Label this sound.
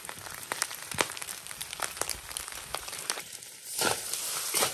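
stir-frying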